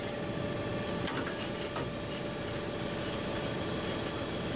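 Tractor engine running steadily, with a steady hum above it and two sharp clicks about one and two seconds in.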